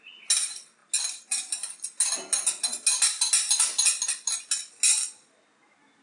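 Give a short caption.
Rapid, irregular clinking of a metal utensil against a ceramic bowl as beaten egg is scraped and poured out into a frying pan.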